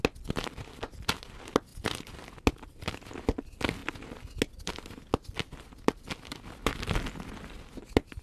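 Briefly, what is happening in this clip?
Blocks of gym chalk crushed and crumbled by hand into powder: a dense, irregular run of dry crunches and crackles, with sharper snaps as pieces break.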